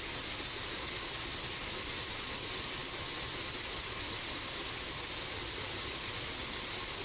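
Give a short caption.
A steady, high-pitched hiss that stays even throughout, with nothing standing out above it.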